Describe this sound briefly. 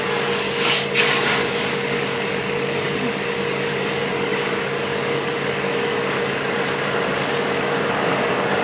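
Machinery running with a steady, even hum.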